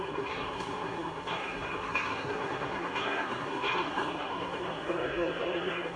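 Model steam locomotive pulling freight cars along the layout's track: a steady running noise, with short high tones over it several times.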